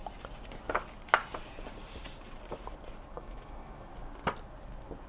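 Handling of a thin cardstock instruction booklet as it is opened out: a few soft taps and clicks with a brief light rustle of paper, the sharpest tap near the end.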